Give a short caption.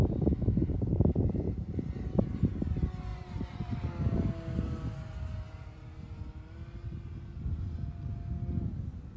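Electric motor and propeller of a 5S electric Phoenix Spitfire RC model whining as it flies by, the pitch falling on each of two passes, under heavy wind buffeting on the microphone.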